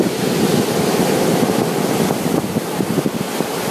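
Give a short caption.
Ocean surf washing onto a sandy beach, a continuous rushing noise, with wind buffeting the microphone.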